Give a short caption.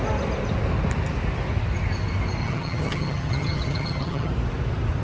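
Outdoor ambience: small birds chirping now and then, in short high calls, over a steady low rumble.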